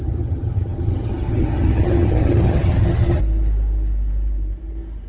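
A motor vehicle passing close by on a wet road: its engine and tyre hiss swell over about three seconds and drop away sharply about four and a half seconds in, over a steady low rumble.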